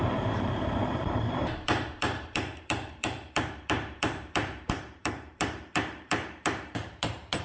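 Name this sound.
hammer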